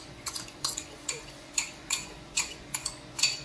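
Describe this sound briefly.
Metal spoon scraping and tapping against a ceramic bowl while scooping cooked oatmeal out onto a plate.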